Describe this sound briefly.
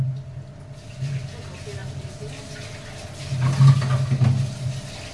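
Kitchen tap water running into a sink while steel utensils are rinsed, with clanks of metal on metal.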